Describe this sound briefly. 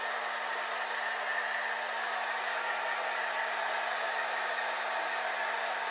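Handheld hair dryer blowing steadily while damp hair is brushed through, a rush of air with a constant hum beneath it.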